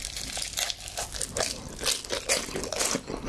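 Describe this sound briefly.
Close-miked eating.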